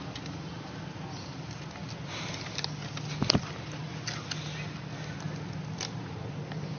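Scattered light clicks and rustles over a steady low hum, with one sharp knock about three and a half seconds in.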